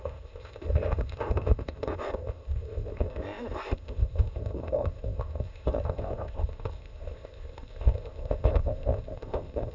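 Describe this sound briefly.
Muffled underwater water noise on an action camera held below the surface: a steady low rumble with rushing water movement from the divers' kicking and handling.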